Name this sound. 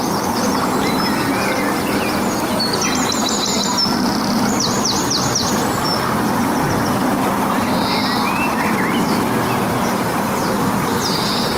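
bird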